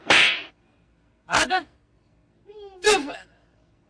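A short, loud noisy swish, then two short shouted cries from a man's voice, about a second and a half apart.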